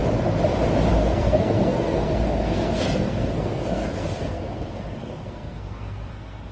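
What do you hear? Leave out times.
Freight train of autorack cars rolling past close by, a steady rumble of steel wheels on rail.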